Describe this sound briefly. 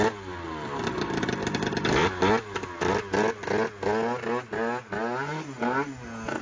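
Yamaha BWS scooter's 80cc two-stroke engine with a Yasuni expansion-chamber exhaust, idling steadily.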